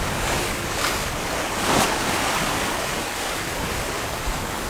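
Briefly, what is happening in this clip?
Wind and water rushing past the hull of a sailing yacht under way.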